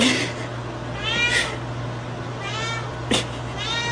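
Domestic cat meowing over and over, about four rising-and-falling meows roughly a second and a half apart. A sharp click comes a little after three seconds in.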